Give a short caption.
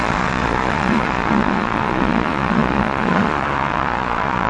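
Electric passenger and mail trains running through a station, with steady wheel and track noise. After a brief cut of a Class 390 Pendolino, a Royal Mail Class 325 electric unit comes through.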